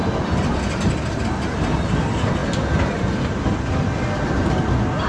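Spinning tub ride running: a steady rolling rumble from the cars and machinery.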